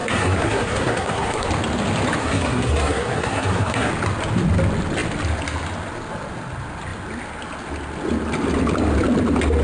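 A toilet flushing: water rushing and swirling in the bowl as it drains. It turns quieter just past the middle and swells again near the end.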